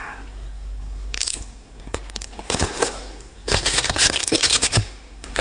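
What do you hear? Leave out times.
Cardboard shipping box being pried and torn open by hand and with a tool.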